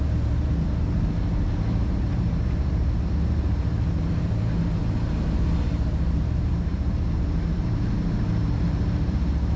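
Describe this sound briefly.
Boat engine running steadily at cruising speed: a low, even drone with the rushing hiss of the churning wake over it.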